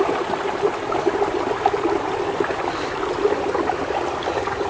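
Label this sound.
creek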